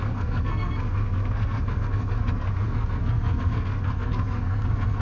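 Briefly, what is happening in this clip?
A boat's outboard motor running steadily at low speed, an even low hum.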